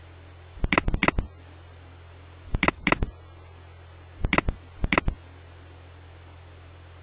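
Computer mouse clicking: three quick pairs of sharp clicks, about a second and a half apart, over a faint steady hum.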